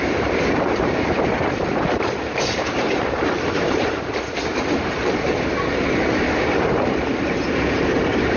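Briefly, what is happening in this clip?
Diesel locomotive running along the track, heard from on board as a steady rush of wind and rail noise.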